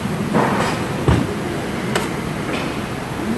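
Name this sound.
metal parts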